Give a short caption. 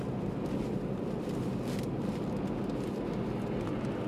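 Steady traffic noise of trucks on a slushy, snowy highway: tyre and road noise with engine rumble, and wind.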